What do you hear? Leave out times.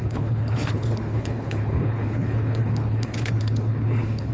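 Fishing boat's outboard motor idling with a steady low hum, with scattered light clicks and knocks over it.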